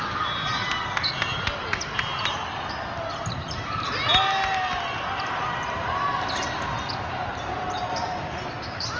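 Indoor volleyball rally: the ball struck several times by players' passes, sets and hits, as sharp scattered smacks, with players' voices calling out, one louder call about four seconds in.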